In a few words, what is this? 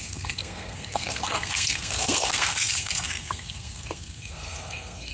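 water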